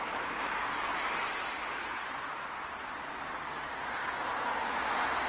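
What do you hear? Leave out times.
Road traffic: cars and other motor vehicles passing one after another, with engine hum.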